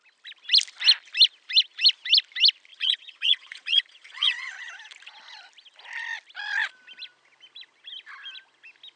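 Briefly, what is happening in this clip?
A common moorhen giving about a dozen short, sharp calls that come faster and faster.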